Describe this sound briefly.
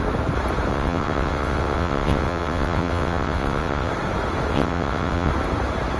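Steady road and tyre noise inside a moving car on a snow-covered road.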